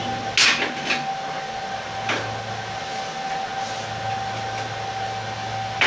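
Sharp metallic clanks of steel parts being handled and set down on a metal fabrication table: a loud one just under half a second in, lighter knocks after it, and another loud one about five and a half seconds in, over a steady high hum.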